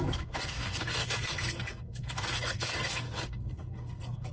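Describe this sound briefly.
Plastic laundry-product bottles, caps and packaging being handled and set down.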